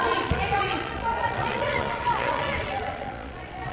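Indistinct voices calling out during an indoor youth soccer game, with one dull thump of the ball being kicked about half a second in.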